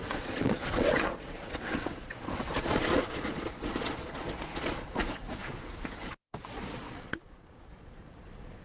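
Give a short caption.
Hands twisting, pulling and handling a manual gear shift knob taken off its lever: irregular clicks, scrapes and rustles, with one sharp knock.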